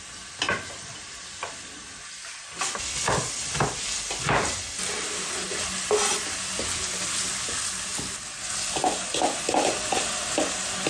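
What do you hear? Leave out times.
Food frying in a pan with a steady sizzle, stirred and scraped with a utensil in quick clicks and knocks.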